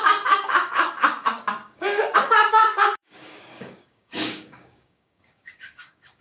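A man laughing hard in quick repeated bursts, breaking off about two and a half seconds in; a few faint short sounds follow, then near quiet.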